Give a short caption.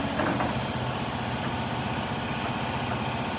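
Workshop machinery running steadily with a low engine-like hum.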